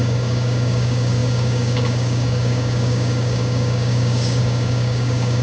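Proctor Silex microwave oven running with a steady low hum while heating a bag of popcorn, the kernels not yet popping.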